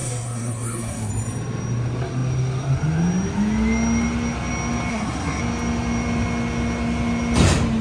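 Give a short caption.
Mack LEU garbage truck's diesel engine revving up, holding high and dropping back to idle, the rise and fall it makes while the rear loader's hydraulics run.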